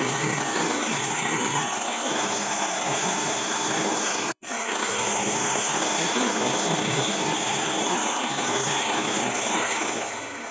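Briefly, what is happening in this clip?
Electric angle grinder with a sanding disc, running at full speed while sanding wood.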